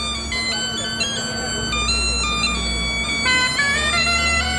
Av. Capart, Jette, Belgique - Bagpipe in a flea market
Cornemuse dans une brocante.
Tech Note : SP-TFB-2 binaural microphones → Olympus LS5, listen with headphones.